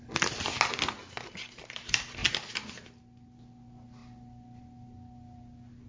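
Crinkling and rustling with many small clicks for about two and a half seconds, then a faint steady tone.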